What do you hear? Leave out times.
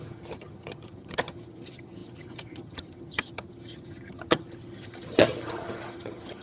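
Scattered small clicks, scrapes and rustles of hands pushing plastic wiring-harness clips and electrical connectors back into place on an engine, over a faint steady hum.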